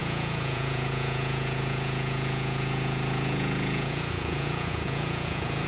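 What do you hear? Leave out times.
QH12 mini excavator's engine running steadily.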